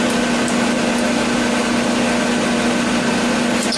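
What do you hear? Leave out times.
A steady machine hum, one unchanging tone over a faint even hiss, with a few faint ticks.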